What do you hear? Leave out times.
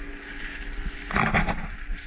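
Footsteps crunching and snapping through dry leaf litter, twigs and brush, with irregular knocks and rustles.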